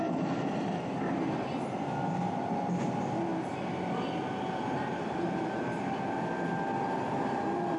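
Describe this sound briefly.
Hanshin 1000 series train running on the line.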